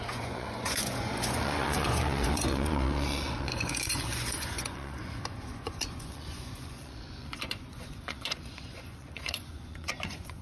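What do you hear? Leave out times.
Lug nuts being unscrewed from a car wheel with a hand socket wrench.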